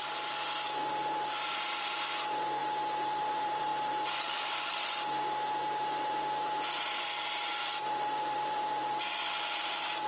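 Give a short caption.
Vertical belt sander running with a steady high whine.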